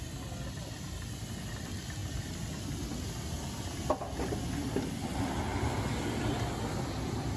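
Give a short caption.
Steam hissing from a narrow-gauge steam locomotive standing at a platform.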